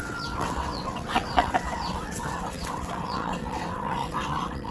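Chickens clucking, with three louder clucks in quick succession about one and a half seconds in, among higher chirps of other birds.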